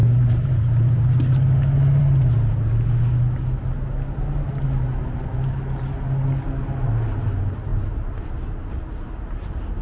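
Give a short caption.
City street traffic.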